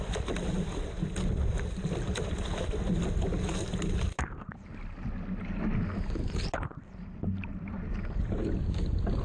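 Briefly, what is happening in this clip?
Wind buffeting the microphone over the rushing and splashing of whitecapped chop against the bow of a Peinert X25 racing shell under oars, with many short splashes along the hull.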